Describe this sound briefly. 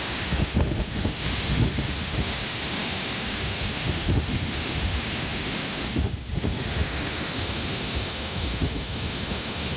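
Waterfall pouring and a shallow stream rushing over stones, a steady rush of water, with wind buffeting the microphone.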